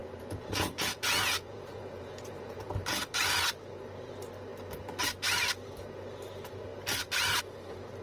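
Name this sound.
cordless drill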